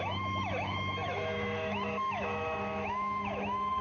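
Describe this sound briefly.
A fire truck and an ambulance leaving on an emergency run.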